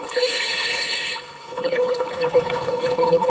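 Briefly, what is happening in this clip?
Underwater sound of a scuba diver breathing through a regulator.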